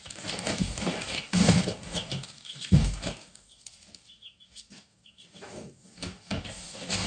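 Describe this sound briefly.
Silkie chicks scuffling at a feed dish in a cardboard box: feet scratching, wings fluttering and bodies bumping against the cardboard, in irregular bursts with a few louder knocks.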